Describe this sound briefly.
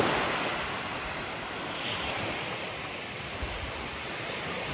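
Steady wash of sea surf and wind.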